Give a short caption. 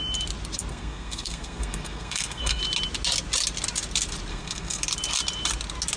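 Plastic-wrapped toy surprise ball being handled and peeled open.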